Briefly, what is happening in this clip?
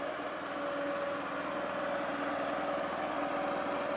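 Small petrol engine of a walk-behind artificial grass brush machine running steadily at working speed, with a constant engine drone.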